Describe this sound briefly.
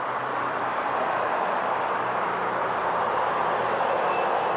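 Road traffic passing by on a country road.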